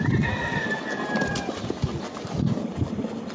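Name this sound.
sheep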